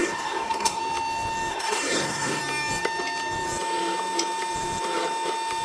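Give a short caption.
Benchtop mortising machine running, its bit cutting a mortise into a hardwood table leg.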